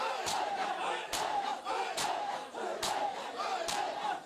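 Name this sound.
chest beating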